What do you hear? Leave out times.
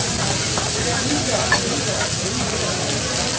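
Raw steaks sizzling on a hot steel flat-top griddle, a steady frying hiss, with a few light clinks of a metal fork and spatula against the griddle.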